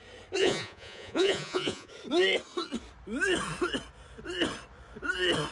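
A young man coughing over and over, about six voiced coughs roughly a second apart.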